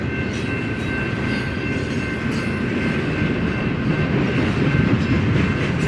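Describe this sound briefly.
Double-stack intermodal freight cars rolling past: a steady rumble and rattle of steel wheels on rail.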